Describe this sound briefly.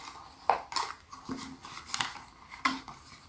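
Soft rustling of stretchy sock-cuff loops, with light plastic clicks from the cut plastic cup they are woven on as it is handled and turned. There are a few sharper clicks.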